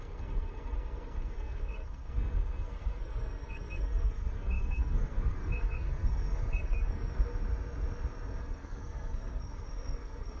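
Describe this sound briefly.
Wind buffeting the camera microphone on a moving electric unicycle, a constant low rumble with a faint steady hum.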